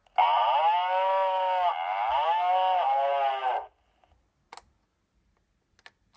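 Polaroid 636 Talking Camera playing one of its factory-preset sounds through its small built-in speaker: a single pitched, wavering call lasting about three and a half seconds. A few short clicks follow as the camera is handled.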